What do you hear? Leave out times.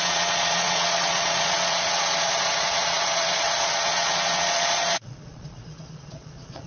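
Arc welding steel.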